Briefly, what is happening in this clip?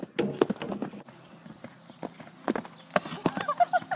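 A horse's hooves thudding on grass turf as it canters toward and over small jumps, an irregular run of hoofbeats with louder clusters of thuds at take-off and landing.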